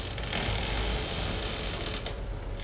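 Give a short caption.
Tactile transducers on the legs driven with a 40 Hz tone: a steady low hum with a buzzing mechanical rattle that comes and goes.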